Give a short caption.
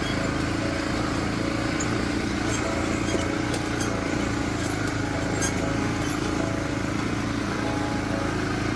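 Off-road buggy's engine running steadily under way on a rough dirt track, a continuous drone with small rattles and clicks.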